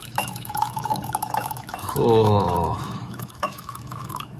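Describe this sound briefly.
Wine being poured into a glass, with a few sharp clinks of glass.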